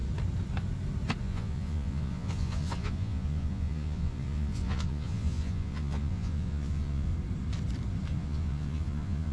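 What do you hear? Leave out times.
Steady low rumble of cabin noise inside a Boeing 737-800 airliner, the engines and airflow droning evenly, with scattered light clicks and knocks from the cabin.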